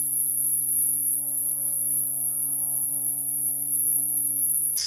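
A katydid singing: one continuous, very high-pitched steady buzz with a low steady hum beneath it. About five seconds in it cuts off suddenly, and a different, lower-pitched insect-like call takes over.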